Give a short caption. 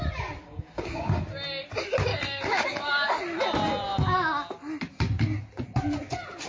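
Children shouting and calling out as they play, with a basketball bouncing with sharp thuds several times.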